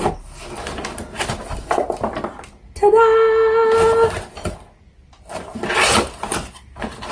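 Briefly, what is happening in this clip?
A cardboard shipping box is handled and opened on a tabletop.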